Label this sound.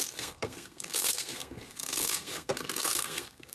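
slime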